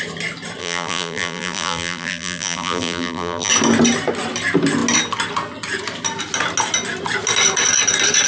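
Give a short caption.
Eggs being beaten with a metal utensil in a ceramic bowl: quick, irregular clinking and scraping of metal against the bowl.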